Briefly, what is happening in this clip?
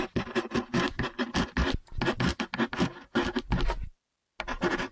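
Ballpoint pen writing.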